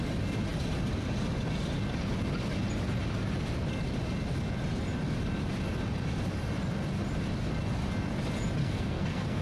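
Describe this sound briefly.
Freight train of empty open-top hopper cars rolling past at speed: a steady loud rumble with wheels clacking over the rail joints, and a faint steady high ringing above it.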